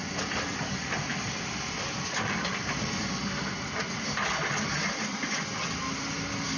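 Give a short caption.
Diesel engines of hydraulic excavators running under load, a steady loud drone.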